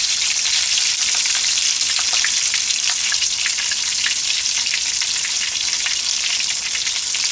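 Batter-coated oyster mushroom pieces shallow-frying in hot oil in a skillet: a steady sizzle with many small crackles and pops.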